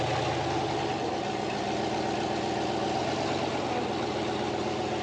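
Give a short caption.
Rock-crawler buggy's engine running steadily at low speed as the buggy crawls up a rock ledge.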